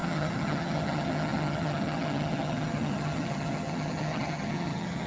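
Diesel engine of a Case IH Farmall 90C loader tractor running steadily at a constant speed.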